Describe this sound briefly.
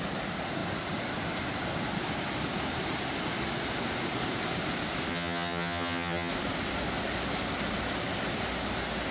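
Waterfall rushing down rock ledges: a loud, steady wash of falling water.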